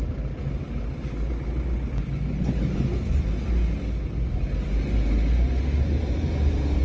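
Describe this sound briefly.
Road and engine noise heard from inside a moving car.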